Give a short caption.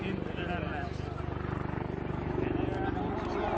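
Boeing AH-64 Apache attack helicopter's rotor and twin turbine engines during an aerobatic display flight, a steady loud rotor noise that shifts in pitch as the helicopter manoeuvres, with a public-address voice mixed in.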